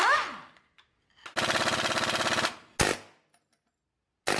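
Air tools hammering on the old leaf spring's eye bolt to work it loose: an air impact wrench and an air hammer in rapid rattling bursts. One burst stops about half a second in, a longer burst runs for just over a second, then a single sharp bang, and a short burst near the end.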